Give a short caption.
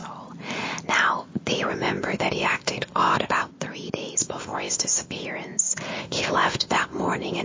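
A woman whispering close to the microphone, talking almost continuously with a couple of short pauses.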